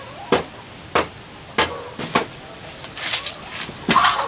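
Dried corn being beaten by hand to knock the kernels off the cobs: five sharp knocks at an even pace, about one every half second, then a softer clatter near the end.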